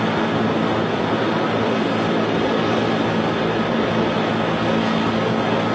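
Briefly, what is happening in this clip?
Steady rushing engine-and-rotor noise of a news helicopter with a low hum under it, heard through an open microphone.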